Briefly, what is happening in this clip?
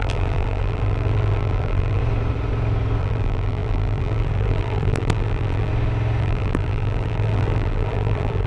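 Honda XL750 Transalp's parallel-twin engine running steadily at low speed while the bike rides over a gravel track. Stones crunch under the tyres, and a few sharp knocks come through.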